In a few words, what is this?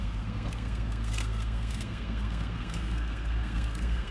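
truck engine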